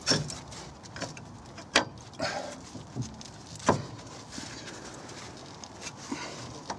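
Sharp metallic knocks and clunks from a car's front suspension knuckle and drive shaft being pulled and worked loose by hand. There are a few separate clunks, the loudest about one and a half seconds in and about three and a half seconds in, with lighter taps between them.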